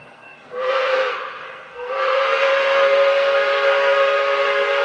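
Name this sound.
steam whistle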